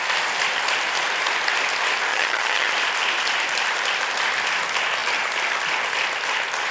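An audience applauding, a dense, steady clapping that holds at one level.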